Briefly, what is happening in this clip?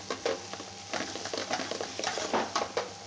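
Potato strips being given a final mix in a sizzling aluminium frying pan, with irregular scrapes and clicks of metal on metal as the utensil and pan are worked.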